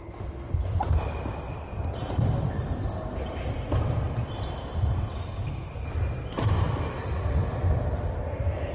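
Irregular thuds of a ball being struck or bounced during a game, the loudest about half a second in, two seconds in and near six and a half seconds in, over a general background of play.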